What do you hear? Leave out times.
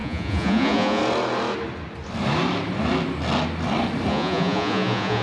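Monster truck engine revving hard, its pitch climbing and falling again and again as the truck charges around the dirt arena.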